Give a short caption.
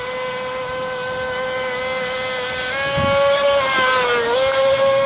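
DEERC radio-controlled speedboat's electric motor whining steadily, over a hiss of water spray. Its pitch drops slightly early on.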